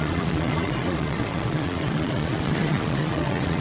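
A heavy engine idling with a steady, unchanging low hum, over a constant background of street noise.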